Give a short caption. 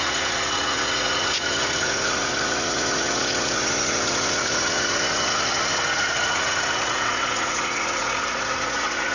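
Miniature toy steam engine with a glass bulb boiler and flywheels, running fast as a steady hum that wavers gently in pitch.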